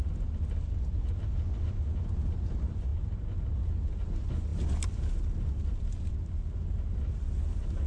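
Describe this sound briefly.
Renault car driving, heard from inside the cabin: a steady low rumble of engine and tyre noise.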